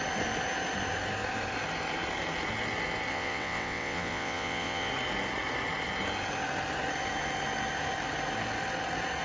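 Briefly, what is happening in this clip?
Electric food processor motor running steadily, its blade grinding shallots, lemongrass, galangal and other aromatics with a little water into a coarse spice paste, with a constant whine over the churning.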